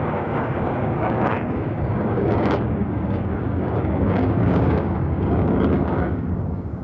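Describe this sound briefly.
Sukhoi fighter jets flying an aerobatic display overhead. Their engines make a loud, continuous jet rumble with crackling.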